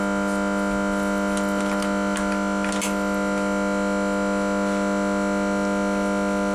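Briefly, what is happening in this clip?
A steady electrical hum with many overtones.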